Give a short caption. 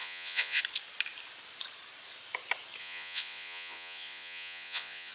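A person eating crispy deep-fried chicken feet: irregular sharp crunching clicks of biting and chewing, a dozen or so scattered.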